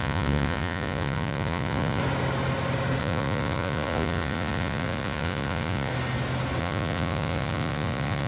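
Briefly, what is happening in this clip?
Caterpillar D6R crawler dozer's diesel engine running steadily with a deep, even hum while the blade is worked.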